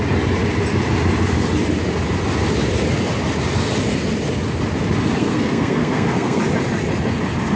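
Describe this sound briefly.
Freight train cars rolling past at close range: a steady rumble of steel wheels on the rails with a running clickety-clack of wheels over the rail joints.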